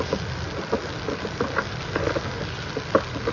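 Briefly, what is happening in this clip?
Room tone in a legislative chamber: a steady low hum with scattered light clicks and knocks.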